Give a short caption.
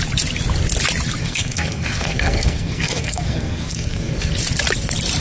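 Water splashing and sloshing in shallow water as hands sort fish and weeds in a fishing net: many short, irregular splashes and drips.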